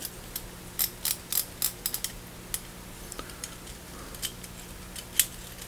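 Light, irregular metallic clicks and ticks as the knurled collar of a North Bros. Yankee Handyman No. 133H ratchet screwdriver is screwed back down onto its steel barrel by gloved hands, the parts catching and tapping as they are turned.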